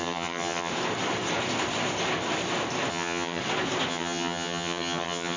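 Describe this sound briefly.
Candlenut cracking machine running, with a dense, steady clatter of candlenuts rattling and cracking through it.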